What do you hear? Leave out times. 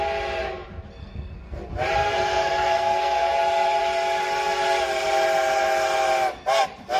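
Strasburg Rail Road No. 90, a steam locomotive, blowing its chime whistle for the grade crossing: two long blasts, a brief short one and a final long one.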